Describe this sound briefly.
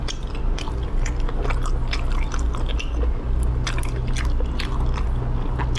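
Close-miked chewing of sea snail meat, with many sharp wet mouth clicks and smacks. A steady low hum sits underneath.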